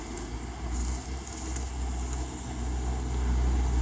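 A vehicle engine idling with a steady low rumble under background noise, with one short click at the very start.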